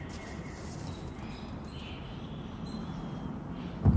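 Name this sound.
basket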